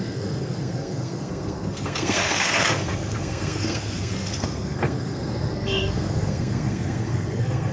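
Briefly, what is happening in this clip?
Shantui SE135 hydraulic excavator's diesel engine running steadily while working.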